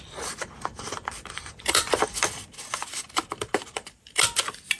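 Handheld corner rounder punch snapping through patterned cardstock paper: several sharp clicks, one per corner, the loudest near the middle, with faint paper rustling between them.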